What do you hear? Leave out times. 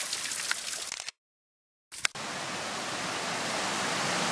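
Running water: a small hill stream trickling and splashing over rocks.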